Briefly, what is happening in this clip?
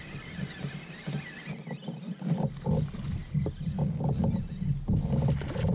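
Spinning reel being cranked and rod and tackle handled in a kayak, with short knocks and rustles.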